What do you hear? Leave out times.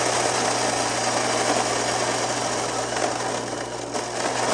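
Electric coffee grinder running steadily as it grinds coffee beans: a low hum under an even whir.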